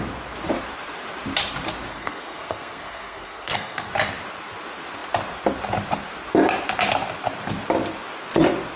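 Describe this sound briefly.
Irregular clicks, knocks and clatter of a Husqvarna 365 X-Torq chainsaw and its metal and plastic parts being handled on a wooden table while the clutch cover is taken off.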